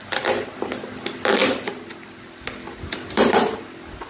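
Thin clear plastic container lid crinkling and scraping under the fingers as a paper label tag is peeled off it, in three short rustling bursts with a few small clicks between; the loudest burst comes about a second in, another near the end.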